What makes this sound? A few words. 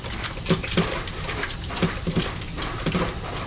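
knocks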